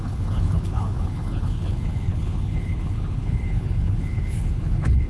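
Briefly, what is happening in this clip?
Steady low outdoor rumble at a riverside port.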